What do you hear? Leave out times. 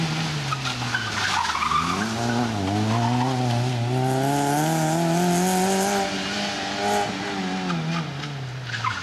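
Fiat Cinquecento rally car's engine revving hard, its pitch rising and falling over and over as the driver accelerates and lifts between tight turns.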